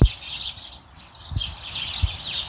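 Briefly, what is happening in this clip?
Ribeye steak sizzling on a grill grate over the fire: an uneven, crackly hiss, broken by a few dull low knocks.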